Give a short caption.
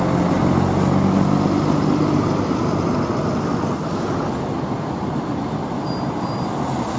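Buses driving past one after another at close range: engines running and tyres on the road, swelling as each bus passes and fading as it moves away.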